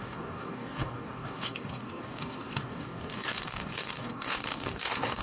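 Foil wrapper of a 2010 Bowman Platinum baseball card pack crinkling and tearing as it is ripped open. A few faint clicks come first, then about three and a half seconds in a fast run of crackles and rips.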